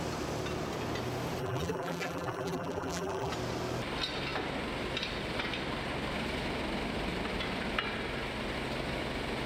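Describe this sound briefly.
A vehicle engine running steadily, with scattered metallic clinks as the Valentine tank's steel track links and tow chain are dragged across the workshop floor.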